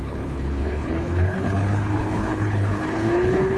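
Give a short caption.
Johnson 25 outboard motor driving a small aluminium boat.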